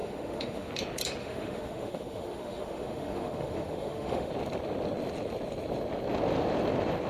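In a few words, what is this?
wind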